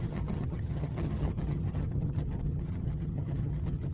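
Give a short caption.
BR Standard Class 2 steam locomotive 78022 hauling a train, heard from a carriage window: a steady running noise of the train on the rails with steam hissing.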